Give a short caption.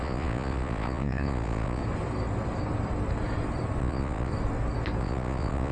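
Insects chirping faintly and steadily: a regular, high, pulsing chirp over a quiet background hiss.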